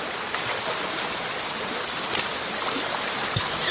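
Slingshot shot: a single sharp snap of the released band about two seconds in, then a short dull thud about a second later, over a steady rushing background noise.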